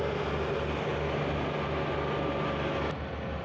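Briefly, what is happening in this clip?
Massey Ferguson 360 tractor's three-cylinder diesel engine running steadily under load, with an even low throb, as it pulls a heavily loaded sugarcane trolley.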